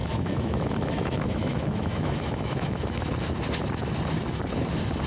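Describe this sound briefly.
Steady running noise of an Indian Railways express passenger coach at speed, heard from an open window: wheels on the rails with some clickety-clack and rushing air.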